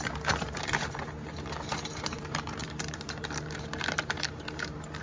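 Small metal hardware (washers and nuts) clinking in a clear plastic bag as it is handled, with the bag crinkling: a run of light, irregular clicks and rustles.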